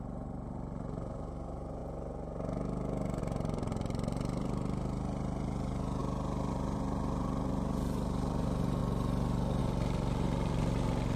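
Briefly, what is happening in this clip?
Single-cylinder diesel engine of a two-wheel walking tractor (patpat) running steadily as it pulls a loaded trailer through mud.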